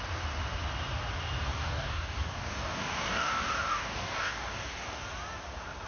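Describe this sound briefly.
Small waves breaking on a sandy beach.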